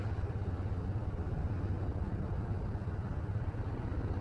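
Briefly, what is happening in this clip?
Motorcycle engine running while riding in road traffic, with a steady low hum and road noise.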